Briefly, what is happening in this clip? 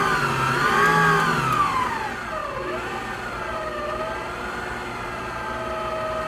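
FIMEI stand mixer's electric motor running empty on its test run. It starts suddenly and is pretty loud.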